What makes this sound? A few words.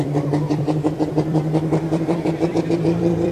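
tractor engine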